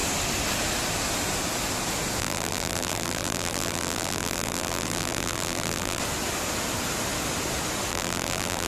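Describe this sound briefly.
Steady rush of a waterfall and its whitewater cascade pouring over rock.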